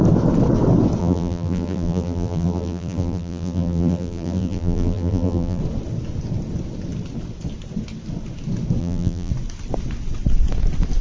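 Thunder rolling, a loud rumble at the start that fades over the first few seconds, with rain falling throughout. A low rumble builds again in the last few seconds.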